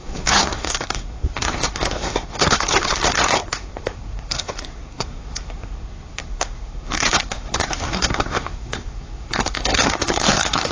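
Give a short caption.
Plastic snack wrapper of a Tohato All Raisin biscuit pack crinkling in repeated bursts as it is handled by hand.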